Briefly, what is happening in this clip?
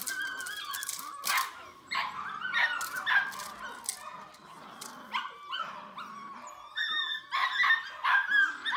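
Seven-week-old Malinois puppy yapping and barking in short, high-pitched calls, over and over, while it bites and tugs at a rag.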